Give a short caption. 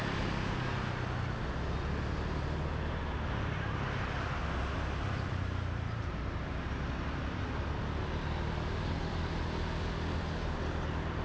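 Motorbike engine running steadily at low riding speed, heard from the rider's seat, with road and traffic noise around it.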